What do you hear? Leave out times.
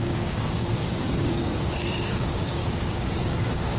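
Outdoor ambience dominated by a steady, shrill insect drone, with a few faint short chirps scattered through it.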